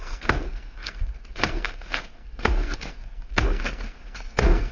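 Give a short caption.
Dry leaves, twigs and stems crackling and snapping irregularly as someone moves through forest undergrowth.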